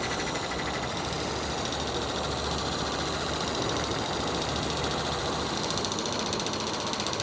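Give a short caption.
Small battery-powered handheld whisk running steadily, its wire whisk churning milk and pudding mix in a glass bowl with a buzzing motor whine.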